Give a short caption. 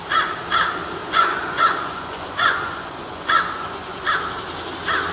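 A bird calling outdoors.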